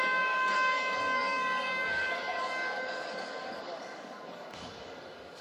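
Basketball arena's game horn sounding one long steady buzzer tone that fades out about three and a half seconds in, echoing in the sports hall; it marks the end of the break before the third quarter.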